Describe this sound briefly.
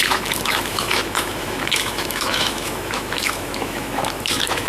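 Close-up eating sounds of mutton biryani eaten by hand: chewing with moist mouth noises and irregular sharp clicks and small crunches.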